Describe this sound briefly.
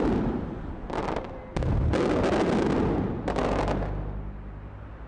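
Aerial fireworks shells bursting in quick succession.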